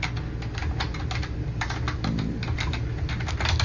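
Computer keyboard being typed on: quick, irregular key clicks in short runs.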